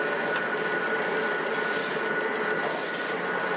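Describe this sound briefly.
Machinery running with a steady drone and two constant tones.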